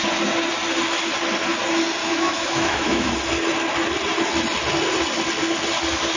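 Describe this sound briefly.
Handheld 200 W pulsed fiber laser cleaning head ablating rust and coating from a metal plate.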